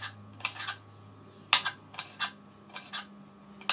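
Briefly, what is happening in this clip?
Kitchen knife slicing green chillies on a wooden chopping board: a series of sharp, irregular taps, about a dozen, as each slice cuts through and meets the board.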